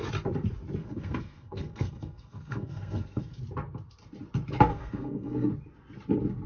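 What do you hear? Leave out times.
Irregular knocking, scraping and rustling as hands work a plastic shower waste pipe and fitting under a shower tray, through a hole in a plywood floor, mixed with a man's effortful grunts and breaths.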